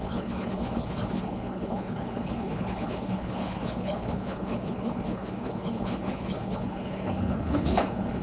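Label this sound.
salt shaker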